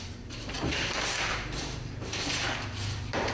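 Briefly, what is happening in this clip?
Paper pages rustling and sliding as a plans booklet is handled, with a steel straight edge being shifted and laid on the sheet.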